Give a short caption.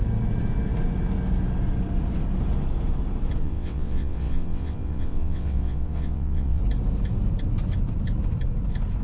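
Motorhome cab noise on the move: steady engine and road rumble, with small rattles ticking throughout.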